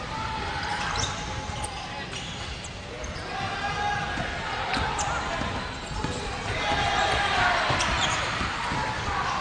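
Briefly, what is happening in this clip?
Basketball game in a large echoing gymnasium: a ball bouncing on the wooden court, with players' and spectators' voices throughout.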